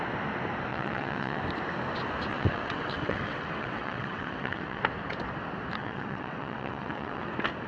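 Steady rushing of a mountain stream tumbling over rocks, with scattered clicks and crunches of boots on a stony path from about two seconds in.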